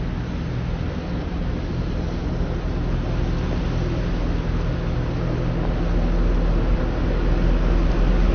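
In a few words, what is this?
street noise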